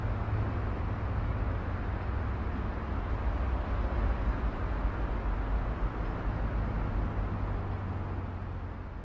Sound effects > Vehicles
250617 173045 FR Tram passing by
Tram / short train passing by. (Take 3) Tramway passing from left to right, between Brimborion station and Musée de Sèvres station, on the T2 line, travelling through the western suburbs of Paris, France. In the background, traffic from the surrounding city. Recorded in June 2025 with a Zoom H5studio (built-in XY microphones). Fade in/out applied in Audacity.